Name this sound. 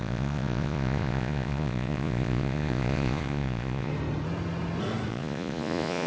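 ATV engine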